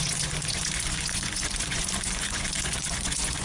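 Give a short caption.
Steady rain pattering and dripping, with many small sharp drop impacts.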